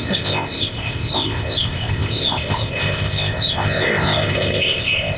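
Chickens clucking in an aviary amid a steady run of short, high, falling bird chirps, several a second.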